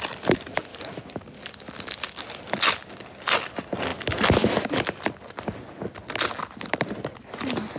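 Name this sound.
card pack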